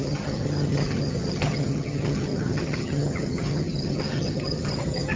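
Crickets chirping steadily in a high, even trill over a low background rumble, with a few faint ticks.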